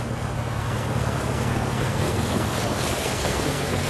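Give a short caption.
Pickup truck engine running at low revs.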